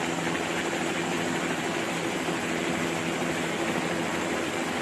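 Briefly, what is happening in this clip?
Steady drone of an aircraft's engine and rotor heard from on board, with several steady held tones over a rushing hiss.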